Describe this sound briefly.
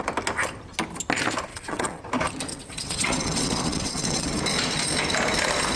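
Chain-operated roll-up door being hand-chained down: the metal hand chain clatters through the hoist and the door's slats rattle as they roll down.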